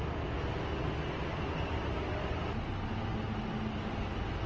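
Steady rumble of a BRT route bus's engine and tyres heard from inside the cabin while it drives, with a faint engine hum that comes up about two and a half seconds in.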